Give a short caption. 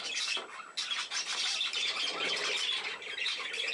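Many budgerigars chattering and squawking continuously, a dense, unbroken twitter.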